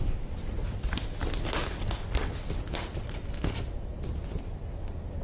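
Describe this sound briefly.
Broadsheet newspaper pages crinkling and rustling in irregular crackles as they are lifted and shifted, over a low steady train rumble.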